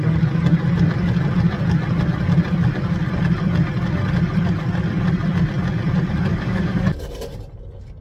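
Plastic salad spinner spinning shredded cabbage dry: a steady whirring rumble from the spinning basket that stops about seven seconds in.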